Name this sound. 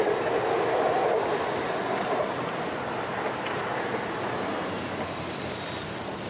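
train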